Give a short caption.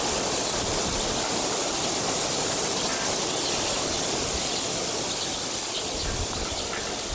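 Steady outdoor background hiss with no speech.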